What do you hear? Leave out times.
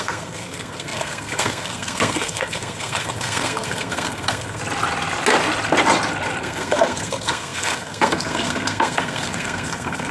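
A kitchen tap runs steadily onto stainless-steel dishes being rinsed in a sink.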